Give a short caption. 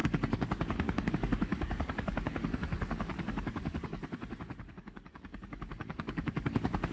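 Helicopter running, its rotor blades chopping in a fast, even beat.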